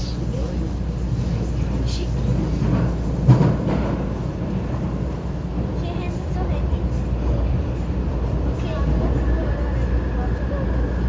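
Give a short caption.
Vienna U-Bahn train running underground, heard from inside the carriage: a steady low rumble with wheel and track noise.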